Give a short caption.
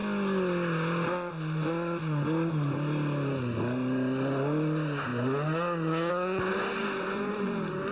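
Rally car engine running at high revs, its pitch repeatedly dropping and climbing again as the driver changes gear and lifts off.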